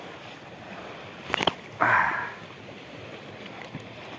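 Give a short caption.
Small waves lapping and sloshing in shallow water along a rocky shore, a steady wash with small ticks.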